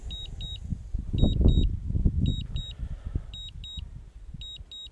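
DJI Phantom 3 Advanced controller's warning beeps: short high double beeps about once a second, signalling that the drone is on return-to-home with a low battery. A low rumbling noise runs underneath.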